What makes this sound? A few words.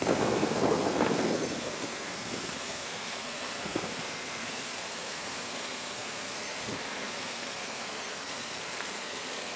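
waterfall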